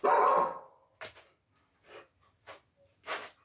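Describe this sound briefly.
Siberian husky barking in play.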